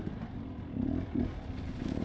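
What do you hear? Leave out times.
Off-road motorcycle engine heard close up from the rider's helmet, revving up and down again and again as the throttle is worked on a woods trail.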